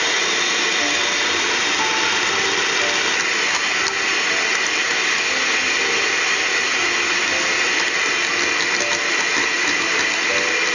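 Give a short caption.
Electric hand mixer running steadily at a constant speed, its twin beaters whipping a thickening cream mixture in a glass bowl.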